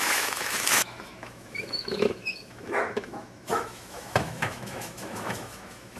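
Plastic freezer bag of frozen smoothie ingredients crinkling for about a second, then scattered light knocks and rustles of handling on a kitchen counter, with a few faint high squeaks about two seconds in.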